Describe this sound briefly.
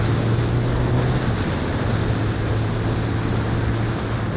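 Suzuki Bandit's inline-four engine pulling through the gears.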